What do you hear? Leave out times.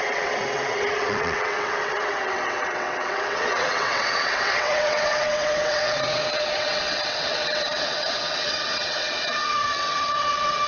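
Electric wood router running upside down with its dust extraction attached: a loud, steady motor whine over a rushing air noise.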